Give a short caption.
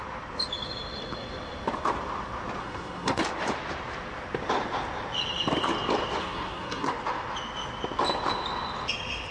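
Tennis rally.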